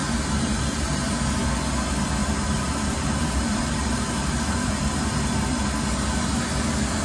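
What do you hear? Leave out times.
Pink noise played steadily through studio loudspeakers as a full-range test signal for measuring the room's frequency response, a constant hiss with its energy strongest in the bass.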